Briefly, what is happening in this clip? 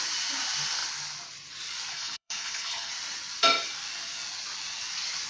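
Small electric toy train running round a loop of track, its motor and wheels making a steady whirring hiss.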